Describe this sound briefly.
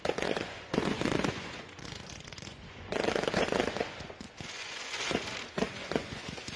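Consumer fireworks firing in quick succession: repeated bangs of shells bursting in the air, with crackling.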